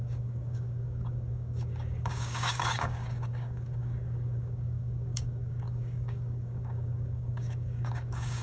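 Pen scratching along a stainless steel ruler on a sheet: two scratchy strokes a few seconds apart, the first the louder, with small taps and a sharp click from the ruler and sheet being handled.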